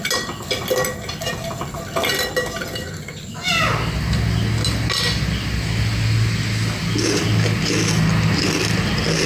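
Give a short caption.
Light clatter and clicking of crisp caramel-coated bread cubes being tipped from a pan onto a plate.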